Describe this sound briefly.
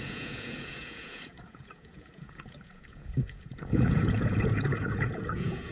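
A scuba diver breathing through a regulator.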